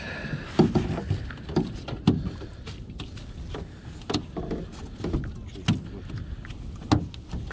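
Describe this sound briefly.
Irregular thumps and knocks on a small boat.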